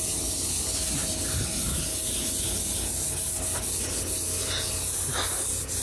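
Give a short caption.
Steady rubbing, scraping noise over a low hum.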